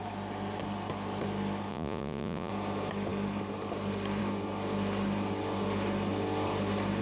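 Siemens serie IQ 1430 front-loading washing machine starting its final spin: the drum motor hums steadily and gets gradually louder as the drum picks up speed. A few light clicks come in the first couple of seconds.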